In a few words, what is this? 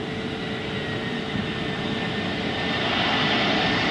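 jet airliner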